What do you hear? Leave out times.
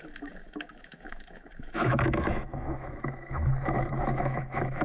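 Underwater sound picked up by a diver's camera: dense clicking, scraping and knocking as the diver moves along the seabed, over a steady low hum through much of it.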